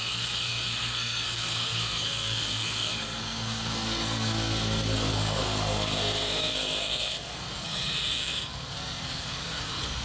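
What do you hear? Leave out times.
A handheld power tool used on the motorcycle frame, running steadily. Its high whine starts up several times and each time dies away slowly.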